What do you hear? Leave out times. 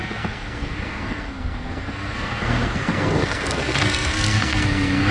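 Ski-Doo Skandic 900 ACE snowmobile, a three-cylinder four-stroke, idling steadily.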